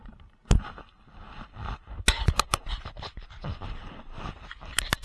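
Loud, sharp metallic knocks and clanks from tools being handled: one hard hit about half a second in, then two quick runs of several hits in a row, about ten a second, near the middle and near the end.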